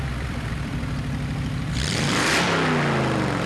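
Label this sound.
car engine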